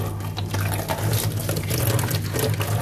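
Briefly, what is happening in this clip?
Dishwashing at a kitchen sink: tap water running and a sponge scrubbing a plate, with a few sharp clinks of dishware.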